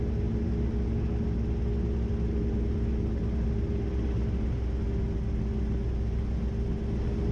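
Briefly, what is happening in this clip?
Robinson R22 helicopter in a straight-in autorotation, heard from inside the cabin: a steady low drone of the main rotor and four-cylinder piston engine.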